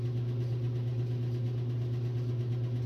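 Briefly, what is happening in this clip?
1962 RCA Whirlpool LJA70 washing machine running with a steady, unchanging motor hum.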